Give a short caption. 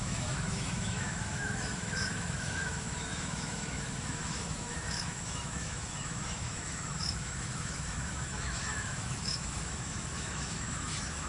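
Outdoor garden ambience: birds calling in the background over a steady high insect drone.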